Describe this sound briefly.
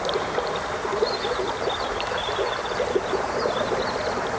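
Small rocky forest stream rushing and splashing over boulders in a steady flow, with short high chirps now and then.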